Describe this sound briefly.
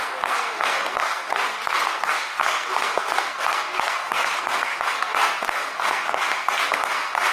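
Audience applauding.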